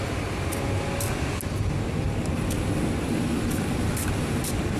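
Distant Boeing 737 jet engines running at taxi power: a steady rumbling hiss with no rise or fall, with a few faint clicks scattered through it.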